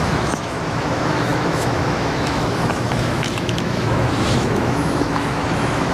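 Steady road traffic noise from the bridge overhead, an even rush with a faint tyre hum, and one sharp click about half a second in.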